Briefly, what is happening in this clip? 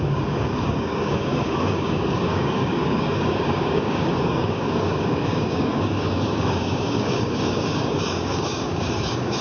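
Freight train of container flatcars rolling past, a steady rumble of wheels on rail.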